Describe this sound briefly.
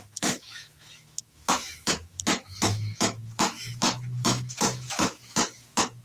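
Boxing reflex ball on a headband's elastic cord being punched over and over.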